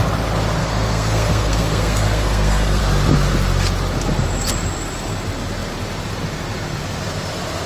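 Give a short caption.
Car engine and road noise heard from inside a moving car.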